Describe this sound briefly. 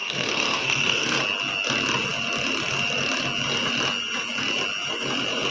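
Electric hand mixer running, its beaters whipping thick dulce de leche in a glass bowl.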